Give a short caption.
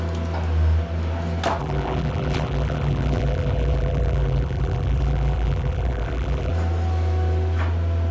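Skid steer engine running steadily at a constant speed.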